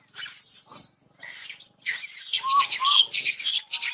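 Shrill, high-pitched animal chirps and squeals in quick succession, getting louder about halfway through.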